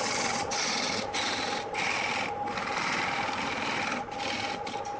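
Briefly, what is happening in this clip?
Wood lathe turning a spinning wooden blank while a hand-held turning tool cuts it: a rough, continuous scraping and shaving over the lathe motor's steady hum.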